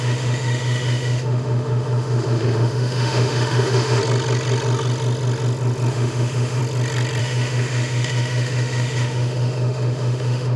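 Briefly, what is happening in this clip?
A few soft knocks and clicks as the thin wooden board is handled on the saw table.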